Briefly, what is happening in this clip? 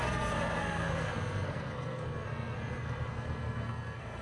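Kubota M125 tractor's diesel engine running at idle, with a steady low drone.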